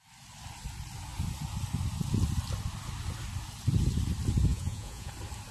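Garden hose spray nozzle spraying water, a steady hiss that starts just after the beginning and cuts off abruptly at the end. Uneven low rumbling runs beneath it and is loudest about three and a half seconds in.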